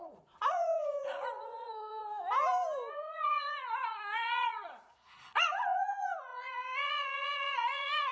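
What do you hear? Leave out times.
Long, drawn-out animal cries that waver up and down in pitch, several in a row.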